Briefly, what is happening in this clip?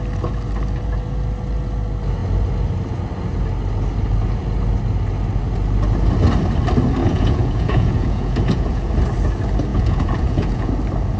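Heavy diesel earthmoving machinery running steadily with a low rumble.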